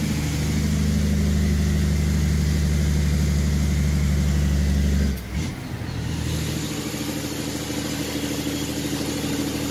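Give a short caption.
Heavy truck's diesel engine running under load, heard from inside the cab.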